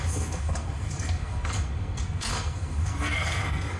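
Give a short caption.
A few sharp metallic clicks and knocks from carpet hand tools being handled and set down, with lighter ticks between them, over a steady low hum.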